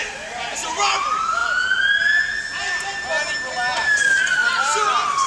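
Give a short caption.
Emergency vehicle siren giving one slow wail.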